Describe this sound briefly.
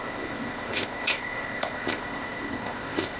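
MakerBot Thing-O-Matic 3D printer running: a steady high whine from its stepper motors, with sharp clicks at irregular intervals, often in pairs or short clusters.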